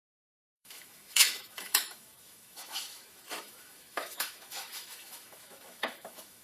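Scattered metallic clinks and taps of hand tools and bolts against engine parts as fasteners are undone in a car's engine bay. They are irregular single knocks, not a ratchet's steady clicking, and begin after about a second of silence.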